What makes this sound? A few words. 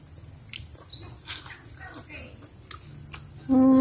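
bird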